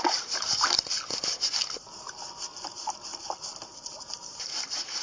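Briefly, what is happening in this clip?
A stiff palm-fibre tawashi scrubbing brush scouring the skin of a wet sweet potato in a bucket of water, in quick repeated scratchy strokes.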